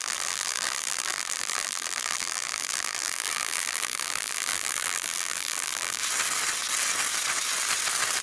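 Gasless flux-cored MIG welding arc from a Hanshin HST-200MIG welder, burning steadily as the wire feeds automatically. It makes a continuous dense crackle and throws a lot of spatter. The footage is fast-forwarded four times.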